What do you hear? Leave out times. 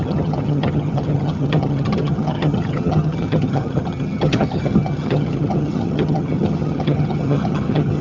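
Car interior noise while driving on a wet road in rain: a steady engine and tyre hum with scattered ticks of raindrops on the car.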